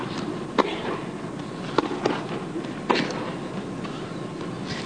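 Tennis ball being hit back and forth in a rally: sharp racket pops about once a second, with softer ball bounces between, over a faint arena hum.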